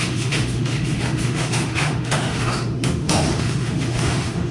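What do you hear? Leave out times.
A series of short rustles and crinkles of gift packaging being handled.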